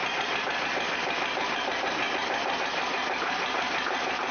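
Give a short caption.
Zetor 25K tractor's two-cylinder diesel engine idling steadily.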